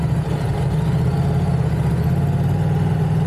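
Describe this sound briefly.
Motorcycle engine running on the move.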